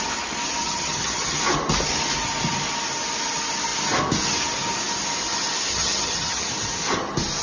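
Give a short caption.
Hot-water extraction carpet cleaning wand spraying and vacuuming as it is drawn across wet carpet: a steady rushing hiss with a faint whine.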